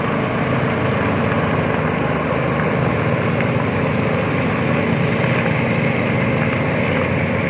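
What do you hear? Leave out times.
A boat engine running steadily: an even drone that holds the same pitch and level throughout, with no revving or breaks.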